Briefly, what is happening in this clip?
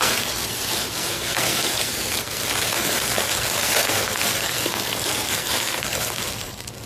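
Thin plastic bag being crinkled and handled close to the microphone: a steady crackle of many small pops.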